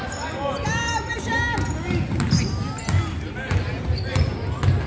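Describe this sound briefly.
Basketball dribbling and bouncing on a hardwood gym floor, with sneakers squeaking as players cut and run.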